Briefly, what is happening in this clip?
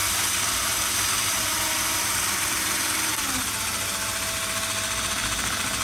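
Cordless drill spinning a model truck's drive shaft through two small differential axles, a steady motor-and-gear whine.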